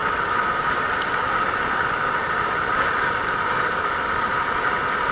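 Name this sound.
background noise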